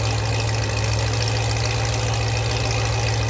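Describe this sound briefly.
Corvette's 6.2-litre V8 idling steadily through a loud exhaust, echoing in a concrete parking garage.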